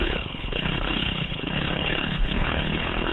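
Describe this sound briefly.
Dirt bike engine revving up and down continuously as it is ridden along a trail, heard from the rider's position. There are a few sharp knocks along the way.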